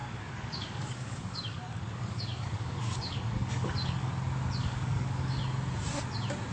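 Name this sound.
bird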